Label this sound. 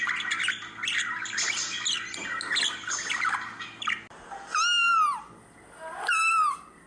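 cat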